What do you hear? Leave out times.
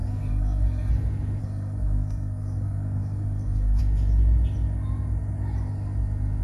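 A steady low electrical hum, with a few dull handling bumps and one sharp click late on.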